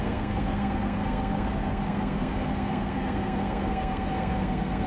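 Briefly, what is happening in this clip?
1965 Mercedes-Benz 230SL's straight-six engine, heard from inside the car, pulling away with its note rising through the automatic's gears.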